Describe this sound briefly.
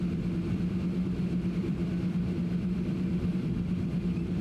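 Jet airliner taxiing, heard from inside the passenger cabin: a steady engine and cabin drone.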